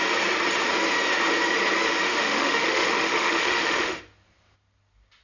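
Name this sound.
coffee grinder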